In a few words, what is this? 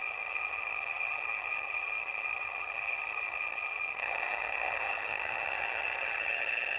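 model train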